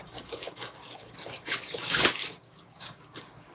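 Packaging rustling and crinkling as an item is unwrapped by hand: scattered crackles, with a louder rasping rustle about two seconds in.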